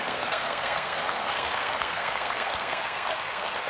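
Audience laughing and applauding after a joke: a steady, even wash of clapping and laughter.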